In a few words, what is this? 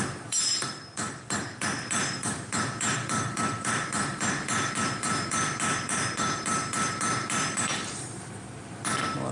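hammer and anvil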